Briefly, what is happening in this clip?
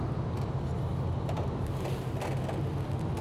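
Steady low machine hum.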